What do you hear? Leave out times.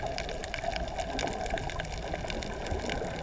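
Underwater water noise picked up by a submerged camera.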